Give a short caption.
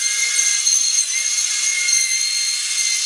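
Bosch compact router running at high speed as it cuts along the edge of a Douglas fir frame: a steady high whine.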